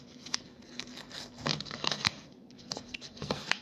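Cardboard product box being handled and opened on a table: irregular rustling and crinkling with a few light scrapes and knocks.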